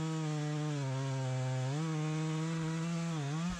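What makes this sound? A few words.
chainsaw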